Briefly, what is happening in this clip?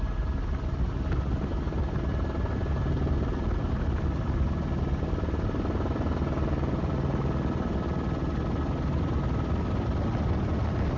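Helicopter in flight: the steady rumble of its rotor and engine.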